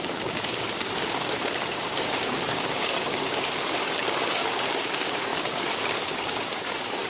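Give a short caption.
Heavy rain pouring down in torrents.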